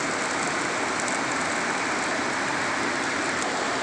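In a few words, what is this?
waterfall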